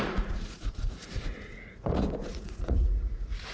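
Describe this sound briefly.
Metal engine parts, the pump and its mounting bracket, being picked up, handled and knocked together: a series of irregular knocks and clanks.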